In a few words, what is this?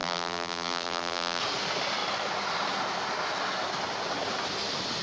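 freight train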